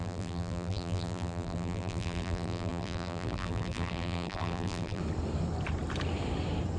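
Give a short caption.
Footsteps wading through shallow muddy water, each step a short splash.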